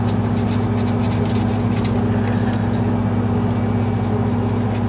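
Small brush dabbing and scratching along the binding gap of an acoustic guitar's top, a run of light quick ticks that thins out after about three seconds, working cleaning solution into the wood before regluing. A steady low hum sits underneath.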